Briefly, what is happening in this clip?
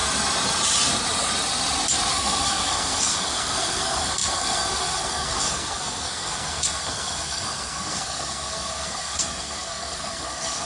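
GWR 2800-class 2-8-0 steam locomotive standing at a platform with a steady hiss of steam.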